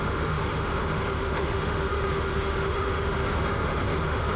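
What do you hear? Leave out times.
Tata 3525.TK tipper truck's diesel engine running steadily under load while it drives the hydraulic hoist that tips the body and dumps sand.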